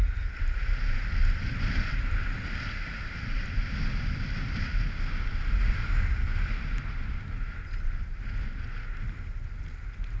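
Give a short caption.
Wind buffeting the microphone of a skier's action camera during a downhill run, a low rumble that swells in gusts, over a steady hiss of skis sliding on packed snow.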